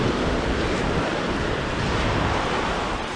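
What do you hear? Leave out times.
Small sea waves washing up on the beach.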